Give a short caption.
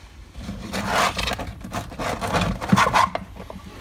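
Cardboard eyelash boxes with a glitter-paper covering scraping and rustling against one another as a hand works one loose from a tightly packed shelf and pulls it out.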